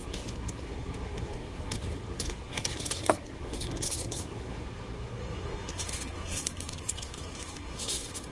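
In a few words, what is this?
keys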